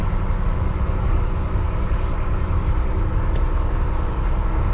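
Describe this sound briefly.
Truck engine running while driving, heard from inside the cab with road noise: a steady, loud low drone with an even hum that holds the same pitch throughout.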